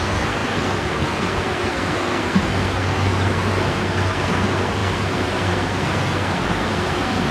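A small boat moving along a calm canal: a steady rushing noise with a low, even hum underneath, and one brief click about two seconds in.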